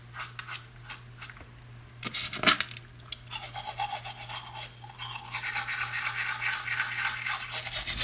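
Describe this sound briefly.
Toothbrush scrubbing teeth in irregular scratchy strokes.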